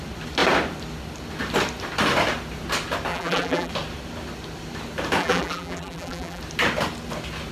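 Rummaging through a box of spice containers in a low kitchen cabinet: scattered knocks and clatters of jars and containers being moved, the sharpest about half a second in, over a faint steady low hum.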